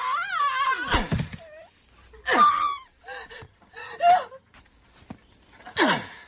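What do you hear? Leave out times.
A person screaming: one long scream.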